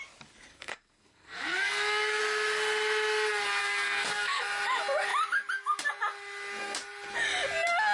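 Small electric motor of a remote-control toy car whining steadily, starting about one and a half seconds in, with a few sharp clicks and high children's voices over it.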